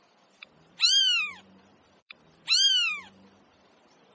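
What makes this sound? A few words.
cat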